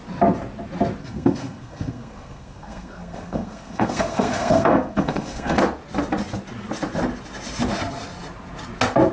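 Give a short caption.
Wooden back panel being handled and pushed into place in a walnut cabinet case: scattered wooden knocks and some rubbing.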